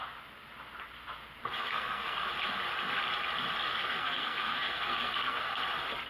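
A few faint knocks, then water running steadily, starting abruptly about two seconds in and stopping near the end.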